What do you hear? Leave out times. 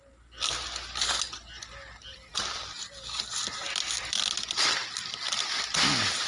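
Hand pruning shears snipping guava branches: several sharp clicks of the blades cutting wood, among the rustle of leaves and twigs being pushed aside.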